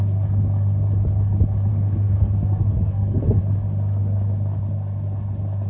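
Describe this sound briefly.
Maytag Heritage top-load washing machine running with a steady motor hum.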